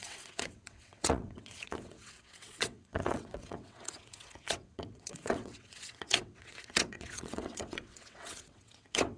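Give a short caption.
Hands squishing and kneading slime, giving dense, irregular sticky clicks and pops, with two short pauses.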